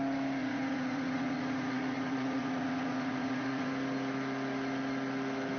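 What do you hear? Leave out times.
Ford Escort RS2000 16v's four-cylinder engine, breathing through GSX-R motorcycle individual throttle bodies, running hard on a rolling road and held at a steady speed, its pitch staying even.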